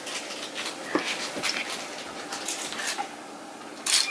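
Scattered light clicks and taps of handling, then near the end the LEGO Boost Vernie robot's motors start running with a loud, steady mechanical whirr.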